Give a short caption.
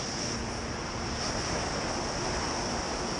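Snowmobile running steadily at speed over snow, its engine drone faint under heavy wind rush on the camera microphone.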